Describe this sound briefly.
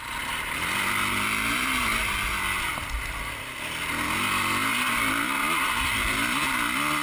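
Yamaha dirt bike engine running under load on a dirt trail.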